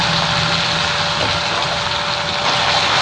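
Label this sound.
frying oil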